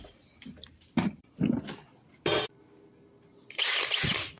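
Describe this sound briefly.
Handling noise from a Makita cordless drill and its plastic tool case: a string of short clatters and rustles.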